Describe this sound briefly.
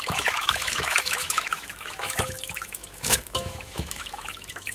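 Hands rubbing and squeezing salted tongue fish in a metal bowl: wet, slippery squelching with many small knocks against the bowl, while the fish are washed with salt to clean them.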